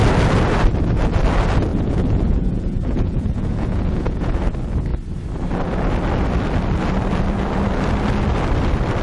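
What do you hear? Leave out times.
Fiat 850 Spyder's engine driven hard through an autocross course, heard from the open cockpit under heavy wind noise on the microphone.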